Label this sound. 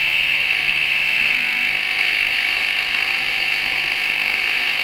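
brush cutter engine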